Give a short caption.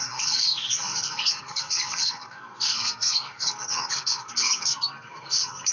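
Masked lovebirds chirping continuously: many short, high chirps in quick succession.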